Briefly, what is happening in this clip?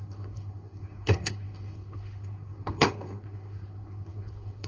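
T-handle box spanner and engine parts being handled.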